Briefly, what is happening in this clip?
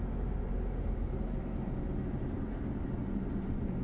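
Interior sound of a Scania Castrosua New City 18-metre articulated bus running on compressed natural gas with a ZF Ecolife automatic gearbox, driving along.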